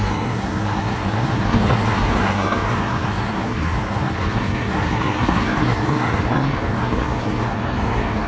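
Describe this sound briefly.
City road traffic: a steady hum of car and bus engines and tyres, swelling a few times as vehicles pass.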